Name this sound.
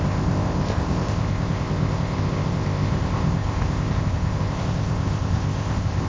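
aircraft engine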